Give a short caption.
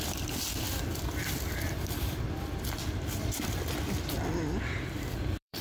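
Footsteps and rustling on dry fallen leaves: scattered crackles and crunches over a low outdoor rumble, with faint voices now and then.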